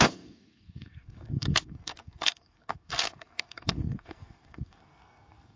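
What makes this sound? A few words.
rifle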